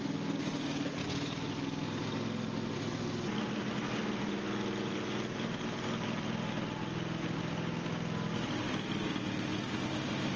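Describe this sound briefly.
Propane engine of a WerkMaster Titan XT concrete floor grinder running steadily as the machine grinds a concrete floor.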